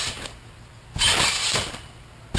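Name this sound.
trampoline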